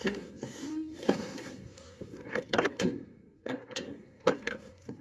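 A Yard Machines lawn tractor's weak starter being energized with the key: a series of short clunks and brief stabs as it tries but fails to crank the engine over, with a sharp pop near the end taken for a backfire.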